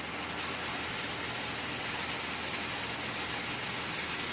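Diesel engine of a mobile crane running loud and steady under load while the crane holds a heavy suspended steel structure.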